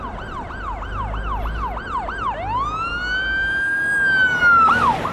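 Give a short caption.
Police car siren.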